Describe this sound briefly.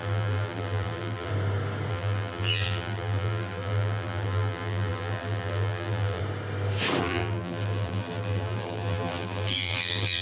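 Birds chirping in short bursts of high calls, over a steady low hum, with a couple of sharp clicks.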